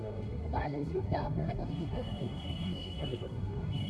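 Busy street background: other people's voices in the first half over a steady low rumble of traffic, with a thin, high, steady tone for about a second past the middle.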